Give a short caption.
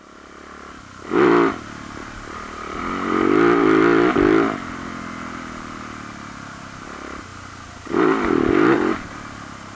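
Dirt bike engine running up close as the bike rides a dirt trail, with three loud bursts of throttle.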